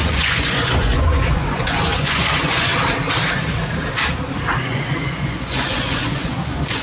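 Thin plastic bag crinkling and rustling as it is handled, in short irregular crackles with a few sharp ticks.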